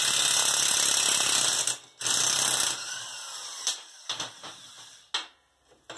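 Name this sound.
impact wrench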